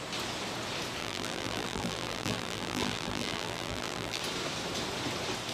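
A steady hiss with three sharp knocks in quick succession about two and a half seconds in, the middle one loudest.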